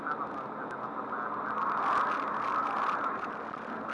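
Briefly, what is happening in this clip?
Engine and road noise inside a moving vehicle, a steady rushing with a low hum underneath.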